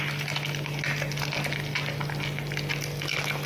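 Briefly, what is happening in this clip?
A pit bull chewing and crunching on a raw chicken leg.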